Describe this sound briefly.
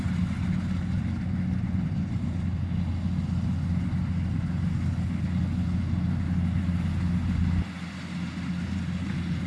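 Kubota combine harvester's diesel engine and machinery running steadily as it cuts rice, a continuous low drone.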